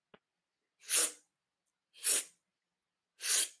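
A man's three short, sharp breaths, about a second apart, with silence between: quick, forceful breaths of the explosive kind used in freestyle breathing. A faint click comes just after the start.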